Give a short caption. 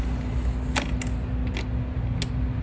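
A metal paper clip clicking and tapping against the terminals of a ride-on toy's plastic wiring connector.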